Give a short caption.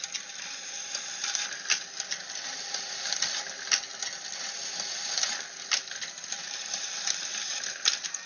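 Glass marbles rolling and clacking along the wire tracks and lift of a homemade marble machine: a constant stream of small clicks and rattles.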